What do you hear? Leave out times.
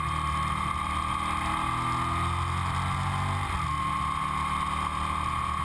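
Aprilia RSV 1000's V-twin engine with aftermarket Arrow silencers running under way. The engine note drops off.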